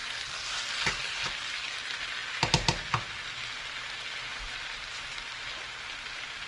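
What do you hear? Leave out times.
Sliced cabbage, carrots and bell peppers sizzling in a skillet with a splash of water, stirred with a slotted spoon.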